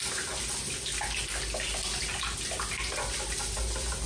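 Wire whisk beating a runny egg mixture in a stainless steel bowl: quick, irregular strokes of wire clinking against metal, with liquid sloshing.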